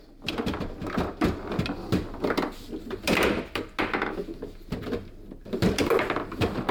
tafelvoetbal in het jongerencentrum
tafelvoetbalspel
playing table soccer in the youth centre